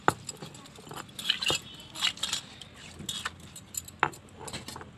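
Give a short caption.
Spices being ground by hand on a sil-batta: the stone roller scrapes and rolls over the flat grinding stone, crushing dry-roasted cumin seeds and red chillies with water into a paste.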